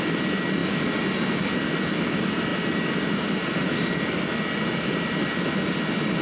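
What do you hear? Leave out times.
Steady roar of a homemade drip-fed waste-oil burner firing a forge, with a thin high whine held on one note throughout.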